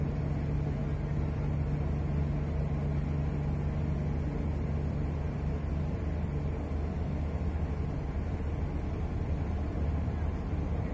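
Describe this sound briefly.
Steady engine drone and hum from a ship.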